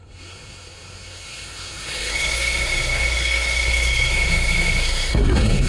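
Cordless drill spinning up over a couple of seconds to a steady high whine while drilling a pilot hole in the aluminium fuselage skin. About five seconds in there is a loud rough burst of cutting noise, then the motor winds down and stops.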